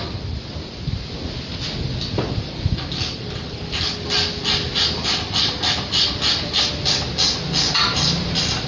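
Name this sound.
ratchet wrench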